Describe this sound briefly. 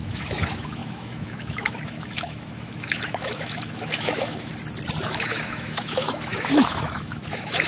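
Water splashing and dripping as a wet fishing net is hauled out of the water by hand, in short irregular splashes, over a steady low hum.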